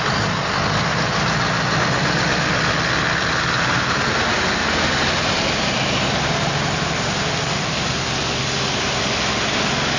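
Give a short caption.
Scania lorry's diesel engine running and pulling slowly away.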